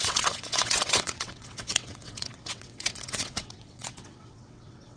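Foil trading-card pack being torn open and crinkled, rustling loudly for about two seconds, then lighter, sparser crinkles as the cards come out, dying away about three and a half seconds in.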